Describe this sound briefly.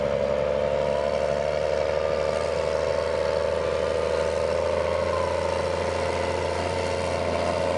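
Case IH Puma tractor's diesel engine running steadily while it pulls a grain trailer across stubble.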